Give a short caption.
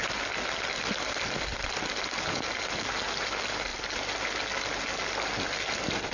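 Steady sizzling and bubbling of a tomato-onion spice masala simmering in a clay pot on a gas stove, with a few small clicks and drips of water.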